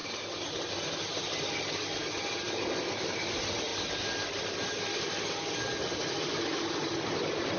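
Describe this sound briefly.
Arc welding on aluminium.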